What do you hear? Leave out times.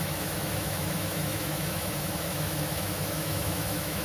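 Onion-tomato masala cooking in a kadhai over a gas burner on medium flame: a steady low hum with an even hiss.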